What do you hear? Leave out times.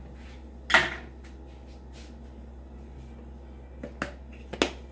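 Eggs being cracked with a metal spoon over a ceramic bowl: scattered light taps and clicks.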